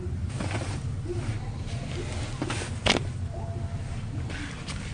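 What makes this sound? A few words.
handling noise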